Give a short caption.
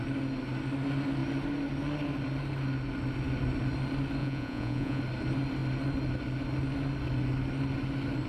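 Electric motors and propellers of a MikroKopter Hexa hexacopter, 80 cm across, running in flight, heard close up from a camera taped under one of its arms. A steady hum whose pitch wavers slightly as the motors adjust.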